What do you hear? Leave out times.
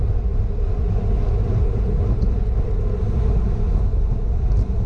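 Steady wind rush buffeting an action-camera microphone on a racing bicycle at speed.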